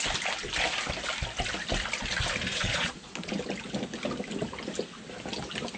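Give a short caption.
Short cut pieces of wood clattering loudly into a plastic tub.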